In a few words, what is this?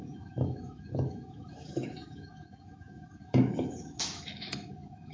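finger tapping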